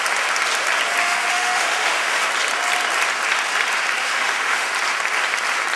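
Audience applauding, a steady, loud round of clapping.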